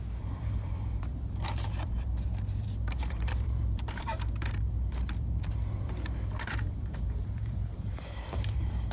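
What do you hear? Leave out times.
Plastic blister-card toy packages clicking and rattling as they are flipped through on metal pegboard hooks, in irregular handling clicks over a steady low rumble.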